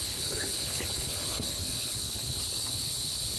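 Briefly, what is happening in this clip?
Steady high-pitched drone of an insect chorus, with a few sharp pops and crackles from a wood campfire.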